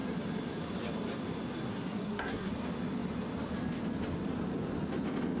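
A Tatra T3 tram running along its track, heard from inside the car: a steady rumble of wheels and running gear, with a few light clicks.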